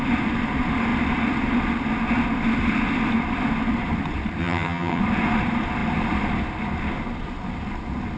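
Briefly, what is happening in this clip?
Bicycle rolling downhill on a paved path.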